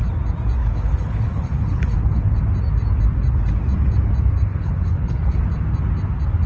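Sound module of a 1:12 RC ZIL-131 truck playing a V8 engine at idle: a steady low rumble, with a faint quick ticking above it.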